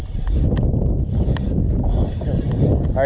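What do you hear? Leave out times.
Steady low rumble of wind buffeting the microphone over open water, with a few short wordless vocal exclamations.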